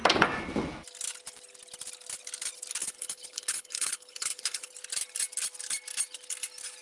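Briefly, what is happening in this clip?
Aluminium extrusion frame parts and hardware being handled during assembly.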